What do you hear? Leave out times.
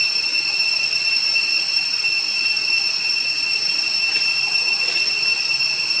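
Steady, high-pitched drone of an insect chorus in the forest, two high pitches held unbroken.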